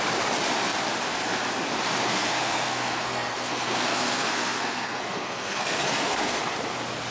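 Steady loud rush of water and wind from a motorboat running fast across the water close by, spray hissing off its hull. A faint steady low engine hum sits underneath, a little stronger near the end.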